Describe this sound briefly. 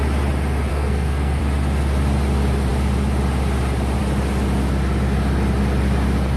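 Cessna 150's Continental O-200 four-cylinder engine and propeller droning steadily at approach power, heard inside the small cabin with wind noise over the airframe.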